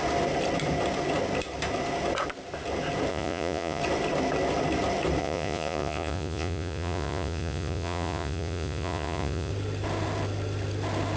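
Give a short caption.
AEG Lavamat 76730 front-loading washing machine tumbling a wet load in its wash phase.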